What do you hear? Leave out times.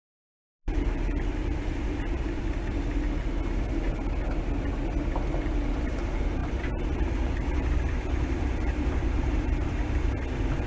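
Jeep Tornado 230 overhead-cam inline-six in a Kaiser Jeep military truck, running steadily under way with a deep, even rumble, heard from inside the cab. The engine has a new timing chain and gears and runs smoothly.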